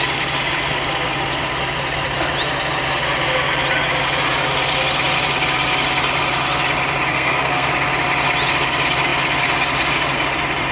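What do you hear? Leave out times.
Class 52 'Western' diesel-hydraulic locomotive D1062 approaching at low speed, its low engine drone growing steadily louder as it nears. Birds chirp briefly over it.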